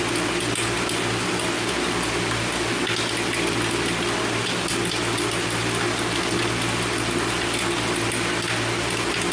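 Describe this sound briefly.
Fireplace crackling: irregular small pops and snaps scattered throughout, over a steady low hum.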